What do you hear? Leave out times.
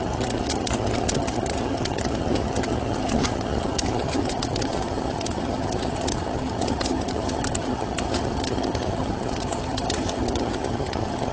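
Baghrir batter cooking in a nonstick frying pan: a faint, steady crackle of many small ticks and pops as bubbles burst on the pancake's surface and open into holes, the sign that it is cooking through.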